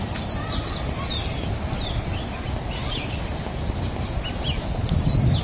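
Several small birds chirping and calling in short, scattered notes over a steady low background rumble.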